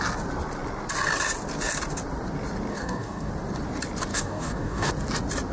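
Wooden poles knocking and scraping against each other as they are fitted into cord loops, with light rustling: a scatter of short clicks and scuffs, busiest about half a second in and again around three and a half to four and a half seconds in.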